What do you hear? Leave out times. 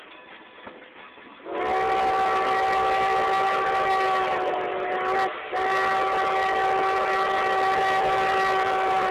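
Steam whistle of Baldwin 2-10-0 No. 90 sounding a chord for a grade crossing.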